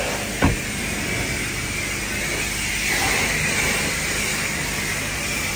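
Water spraying onto a car during a wash: a steady hiss over a low hum. There is one sharp knock just under a second in.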